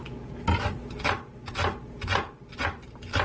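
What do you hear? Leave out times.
Kitchen knife chopping green onion on a wooden cutting board.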